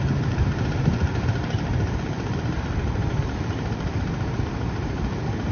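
A vehicle engine idling: a steady, even low rumble that does not change.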